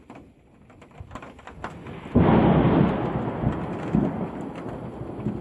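Thunderclap about two seconds in: a sudden loud crack that rolls on and slowly fades.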